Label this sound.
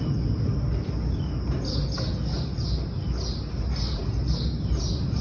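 bird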